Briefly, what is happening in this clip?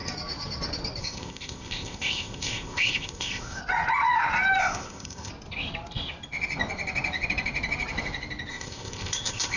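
Chickens calling on and off.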